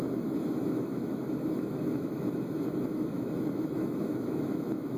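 Steady, even drone of engine and air noise inside an airliner cabin in flight, with no distinct events.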